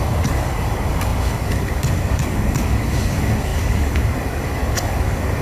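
A series of faint, sharp clicks at uneven intervals: a knife point pressing into and piercing the thin aluminium bottom of a drinks can to punch small holes.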